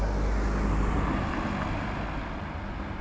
Dvorakova ulica, Maribor, Slovenia - corners for one minute
one minute for this corner - Dvorakova ulica, by the street
8 August 2012, ~15:00